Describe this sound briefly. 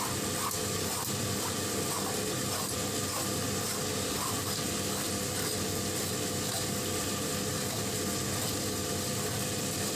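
Onion-tomato masala sizzling steadily in a pan.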